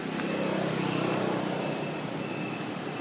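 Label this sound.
road traffic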